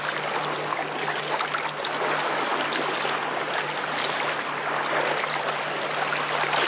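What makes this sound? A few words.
water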